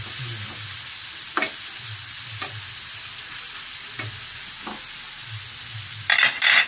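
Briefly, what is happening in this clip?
Hot dogs sizzling on a round slotted grill pan, with light clicks of metal tongs turning them.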